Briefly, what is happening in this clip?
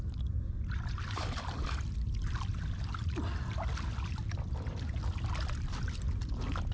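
Water splashing and trickling around a small fishing boat at sea, in irregular splashes over a steady low rumble.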